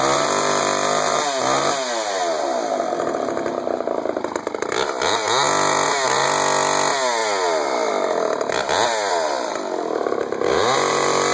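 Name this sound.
chainsaw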